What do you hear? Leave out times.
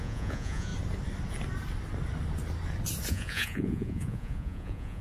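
Residential street ambience heard on foot: a steady low rumble of traffic.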